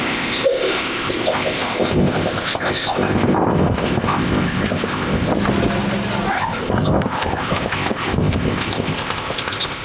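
Engine of a slow-moving ride-on train running steadily, with people's voices around it.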